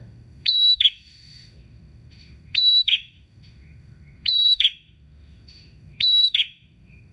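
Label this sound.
prenjak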